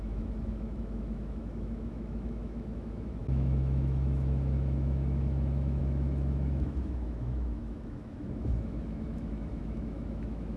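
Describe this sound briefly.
Car engine and road noise heard from inside the cabin.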